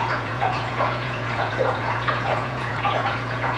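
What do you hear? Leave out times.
Tap water filling a 180-gallon glass aquarium: faint, irregular trickling and drip-like plinks of water splashing into the tank, over a low steady hum.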